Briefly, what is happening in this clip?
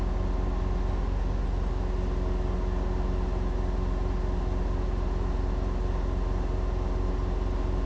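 Mercedes-Benz Actros truck's diesel engine running steadily to drive its loader crane's hydraulics while a load hangs from the crane: a loud, steady drone.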